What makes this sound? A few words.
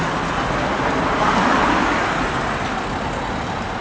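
road traffic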